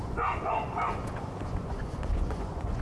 Mariánské Radčice, Tschechien - night walk
on my way back to Mariánské Radčice, night ambience with dogs (Sony PCM D50, Primo EM172)
Mariánské Radčice, Czechia